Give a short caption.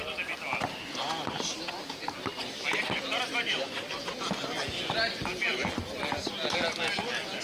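Streetball game sounds: a basketball bouncing on the court amid players' and onlookers' voices and shouts.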